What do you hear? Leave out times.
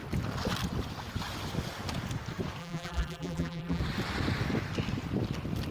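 Wind buffeting the microphone on a small outrigger fishing boat at sea, with water lapping at the hull and scattered short knocks.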